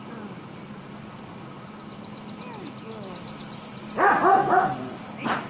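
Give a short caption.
Miniature dachshund puppy yipping.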